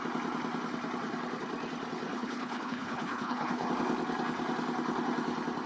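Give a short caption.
An engine running steadily at a constant speed, a low hum with fast, even firing pulses.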